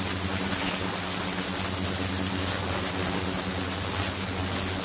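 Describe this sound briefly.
Ultrasonic tank running with glassware immersed in the liquid: a steady hiss of agitated, cavitating water over a low multi-tone hum and a faint high whine.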